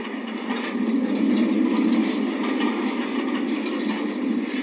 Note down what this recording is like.
Recorded at Llangloffan Fen Nature Reserve using a Zoom H4 & two home made contact mics clipped to the fence. Weather conditions were overcast & humid with a moderate wind & frequent gusts- which, together with surrounding grass, interact with the fence.